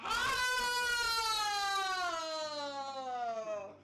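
A woman's long, high-pitched wail, held and then slowly sliding down in pitch over about three and a half seconds.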